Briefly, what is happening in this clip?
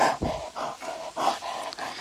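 Brown bear panting and snuffling close to the microphone, a quick, irregular run of short breaths and huffs.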